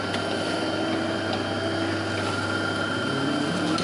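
Whirlpool ACE 102 IX built-in coffee machine running an internal cycle: a steady mechanical hum with a faint whine. A sharp click sounds near the end.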